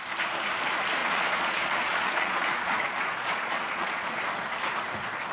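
An audience applauding. It starts suddenly, holds steady, and slowly fades toward the end.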